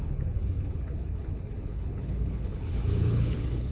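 Steady low rumble inside a car's cabin, swelling slightly about three seconds in.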